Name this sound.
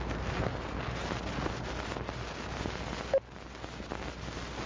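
frog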